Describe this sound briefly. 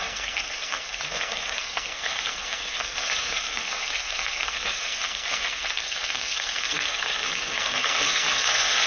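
Tilapia pieces frying in hot oil in a wok: a steady sizzle with fine crackling pops.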